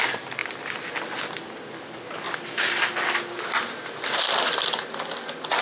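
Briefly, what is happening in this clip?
Irregular rustling and crackling with a few sharp clicks, in uneven bursts.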